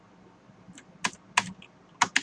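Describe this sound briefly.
Typing on a computer keyboard: irregular runs of keystroke clicks.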